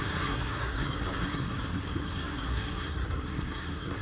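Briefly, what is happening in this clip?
Yamaha TDM 850 parallel-twin motorcycle engine running under way, heard from on board.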